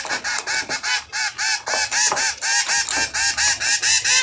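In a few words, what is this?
finch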